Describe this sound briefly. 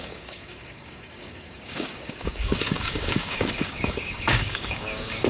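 Insects droning steadily in the background.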